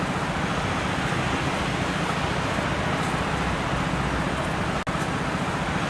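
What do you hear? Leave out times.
Steady outdoor ambience: an even rushing noise with a low rumble underneath, unchanging throughout, with no distinct events.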